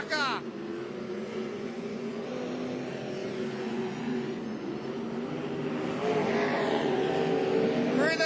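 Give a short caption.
Several sprint cars' V8 engines running at racing speed around a dirt oval, a steady layered drone.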